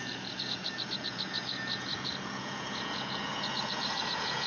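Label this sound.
animal calls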